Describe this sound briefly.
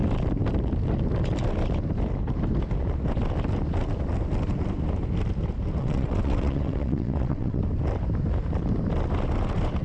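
Wind buffeting the microphone over the rumble of a mountain bike's knobby tyres on a gravel trail during a descent, with frequent short rattles and knocks from the bike over bumps.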